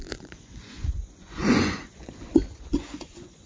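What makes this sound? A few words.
water pouring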